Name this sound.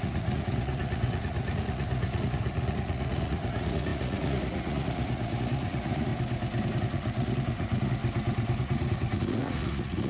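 motorcycle engine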